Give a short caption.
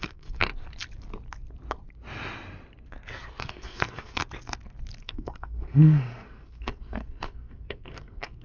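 Close-miked eating of raw seafood, starting with soy-marinated raw crab (ganjang gejang): wet sucking and chewing with many sharp crunches and smacks.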